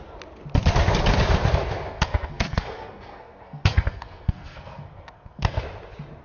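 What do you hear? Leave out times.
Black-powder musket and cannon fire.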